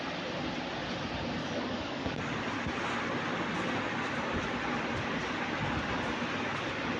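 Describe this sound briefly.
Steady background room noise, an even hiss.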